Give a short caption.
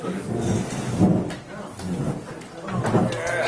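Indistinct conversation: several people talking in a room, none of it clear enough to make out.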